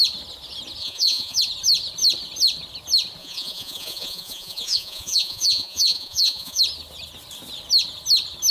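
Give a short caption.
A brood of chicks peeping.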